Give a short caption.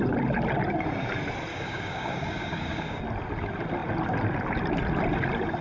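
Scuba diver breathing through a regulator underwater.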